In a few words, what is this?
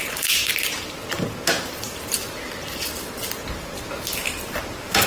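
prawn shell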